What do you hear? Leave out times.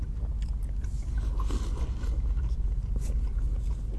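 A person biting into and chewing a thick piece of fire-grilled meat, with scattered small crunchy clicks over a low steady rumble.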